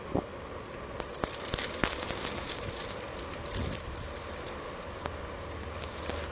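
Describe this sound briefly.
Kona Dew Plus commuter bicycle riding over city pavement: steady tyre and wind noise with the bike rattling and clicking.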